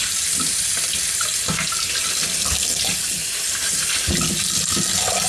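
Kitchen tap running steadily onto cinnamon leaves being rinsed by hand, the water splashing into a saucepan of water in a stainless steel sink, with a few short splashes and knocks.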